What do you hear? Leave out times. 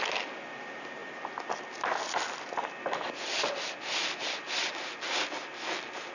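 A knife cutting down through a Taiwanese castella cake's crust and soft sponge makes a run of soft crackling, scraping strokes.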